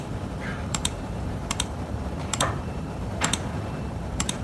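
Computer mouse clicking: six quick double clicks, each a press and release, about once a second.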